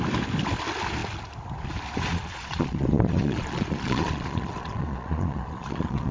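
Wind buffeting the microphone in a steady low rumble, with muddy water sloshing and splashing as a person wades knee-deep through it and gropes in the water by hand.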